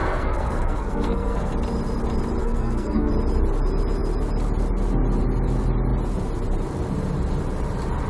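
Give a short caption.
Car driving along a town road: a steady low engine and tyre rumble.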